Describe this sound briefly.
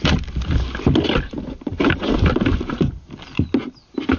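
Kayaks being loaded onto a car's roof: a run of irregular knocks, bumps and rattles.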